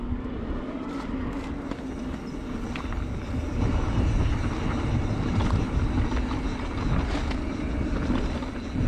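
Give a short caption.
Mountain bike being ridden on a dirt trail: tyre noise with a constant run of clicks and rattles from the bike.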